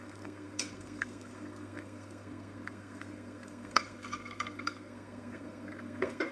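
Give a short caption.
Metal kitchen tongs clinking and knocking against a cast-iron grill pan and a china plate as a grilled sausage is lifted out and set down. A handful of separate sharp clinks.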